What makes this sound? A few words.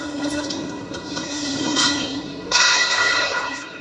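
metal pipe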